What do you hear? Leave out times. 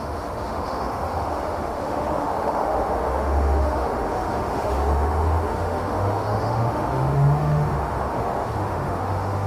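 Outdoor ambience: small birds chirping faintly over a steady background hum.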